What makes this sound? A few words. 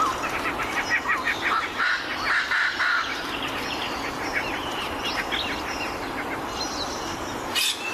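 bird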